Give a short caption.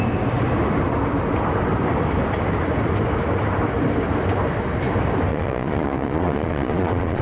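GBRf Class 66 diesel-electric locomotive, with its two-stroke V12 diesel engine, approaching and passing close by.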